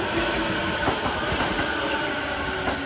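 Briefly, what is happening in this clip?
JR East E233-0 series electric train running past.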